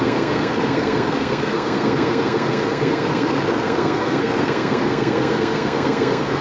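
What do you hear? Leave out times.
Steady background hiss with a faint even hum: room tone.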